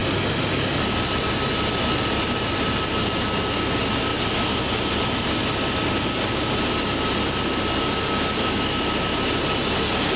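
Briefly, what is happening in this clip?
Steady cabin noise of a Eurocopter AS350 helicopter in cruise: rotor and Turbomeca Arriel turbine, heard from inside the cabin.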